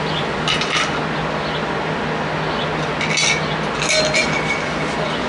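Sparrows chirping outdoors: a few short, sharp chirps about half a second in and a cluster of them between two and a half and four and a half seconds in, over a steady low hum.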